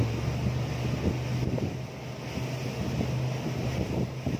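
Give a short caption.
Speedboat under way: the engine drones steadily and low, with wind buffeting the microphone in irregular low thumps.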